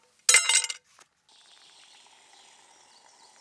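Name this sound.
outdoor ambience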